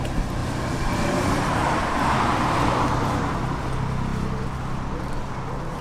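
A car driving past on a city street, its tyre and engine noise swelling to a peak about halfway through and then fading away.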